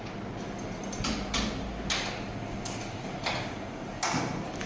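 Sharp clicks and knocks, about five of them, from the parts of a cinema film projector being handled, over a steady low hum.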